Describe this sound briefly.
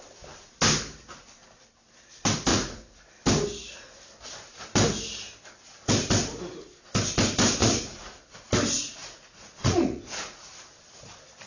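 Boxing-gloved punches and kicks landing on leather focus mitts.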